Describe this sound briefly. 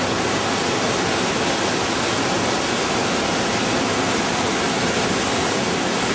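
The Rhine Falls heard up close.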